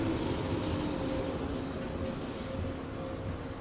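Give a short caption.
A 169-series electric train running with a steady hum and rail noise that fades away evenly as it moves off.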